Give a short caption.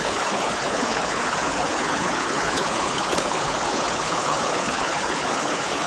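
Steady rushing of a stream flowing over rocks, with a few faint clicks over it.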